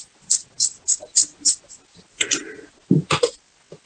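Toothbrush bristles being flicked to spatter white acrylic paint: a faint, crisp flick about three times a second. Near the end a scratchier rustle and a few louder knocks of handling.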